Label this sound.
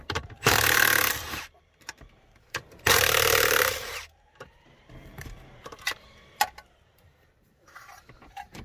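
impact driver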